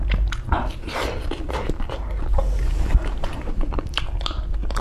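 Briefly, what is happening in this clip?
Close-miked eating of an ice cream cone: biting and chewing.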